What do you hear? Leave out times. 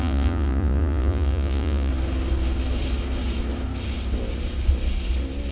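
Dirt bike engine running while riding, its pitch rising and falling with the throttle, with wind noise on the microphone.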